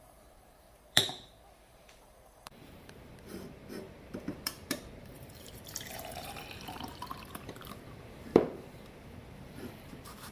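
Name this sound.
French press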